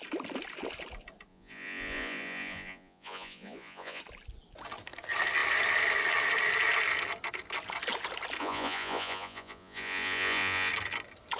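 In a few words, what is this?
water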